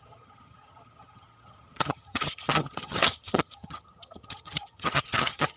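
Handling noise from a phone camera on a tripod being gripped and moved right at the microphone: a dense run of loud rubbing knocks and scrapes. It starts about one and a half seconds in and lasts nearly four seconds.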